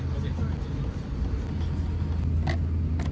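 Steady low hum of an Airbus A350's cabin before takeoff, with a few light clicks in the second half.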